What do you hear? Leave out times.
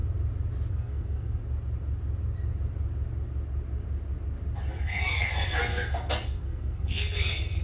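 Tugboat's diesel engines running steadily, heard inside the wheelhouse as an even low rumble.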